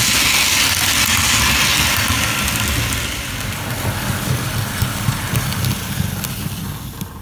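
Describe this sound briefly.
N gauge model train, a Fleischmann E03 electric locomotive hauling Arnold Rheingold coaches, running on curved track.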